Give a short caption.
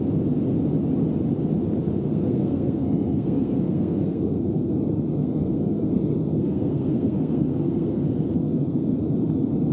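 Steady cabin roar inside an Airbus A320 climbing out after takeoff: its jet engines and the rushing airflow, heard from a window seat by the wing, deep and unchanging.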